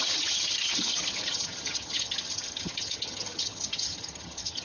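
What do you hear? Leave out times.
A load of water dumped over a person.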